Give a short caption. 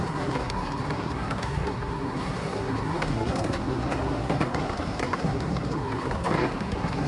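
Cab noise of a vehicle driving over a rutted, snow-covered forest road: steady engine and road noise with frequent small knocks and rattles from the bumps.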